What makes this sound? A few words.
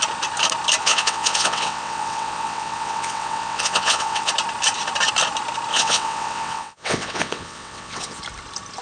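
camp stove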